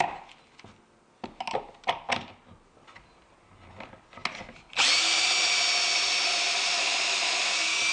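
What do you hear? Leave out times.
Knocks and clicks as a board is set in a pocket-hole jig.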